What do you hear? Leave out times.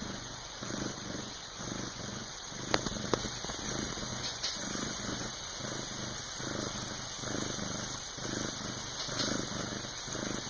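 Bengal cat purring softly and steadily, the purr swelling and easing in an even rhythm with each breath.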